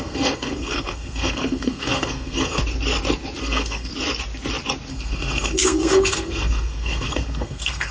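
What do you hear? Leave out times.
A person biting and chewing freezer frost close to the microphone: a quick, steady run of crunchy bites and chews.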